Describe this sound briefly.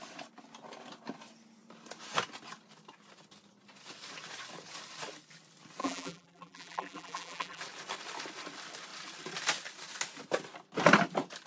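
Plastic bag wrapping and cardboard packaging being torn open and crinkled as a rebuilt turbocharger is unpacked.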